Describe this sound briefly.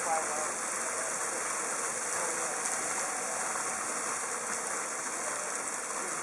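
Geyser fountain's water jets spraying up and splashing onto rocks: a steady rushing hiss.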